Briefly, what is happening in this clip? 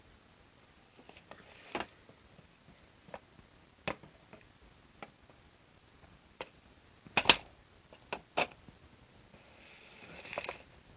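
Scattered light clicks and knocks from handling things on a shelf.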